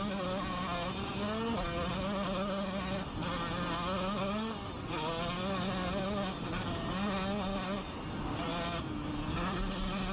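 Dirt bike engine pulling hard at speed, its pitch climbing and dropping back several times as it shifts up through the gears, with wind rush over it.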